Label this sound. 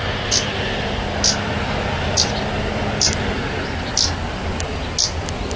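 leaf warbler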